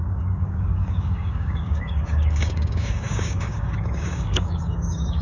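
Outdoor background with a steady low hum and faint bird chirps, and a paperback picture book's page being turned, its paper rustling briefly around the middle.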